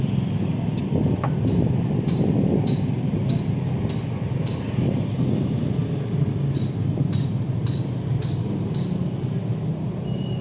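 Light clinks of china plates knocking together, about a dozen in all, spread over most of the stretch. They sound over a steady low rumble of road traffic.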